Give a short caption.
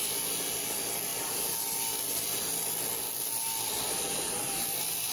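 Electric sheep-shearing handpiece running steadily as its cutter works through a ram's fleece.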